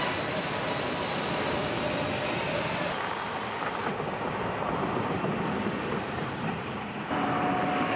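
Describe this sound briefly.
Irkut MC-21-300 airliner's turbofan engines running at high power during a high-speed run through standing water on the runway, a loud steady rush mixed with the hiss of spray thrown up by the wheels.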